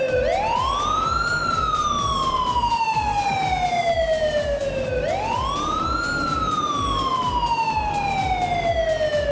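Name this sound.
siren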